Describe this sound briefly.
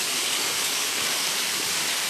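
Steady rushing and splashing of a waterfall pouring into a rock gorge close by, an even hiss that does not let up.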